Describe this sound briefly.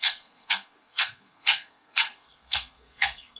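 Stone pestle pounding green chillies in a stone mortar.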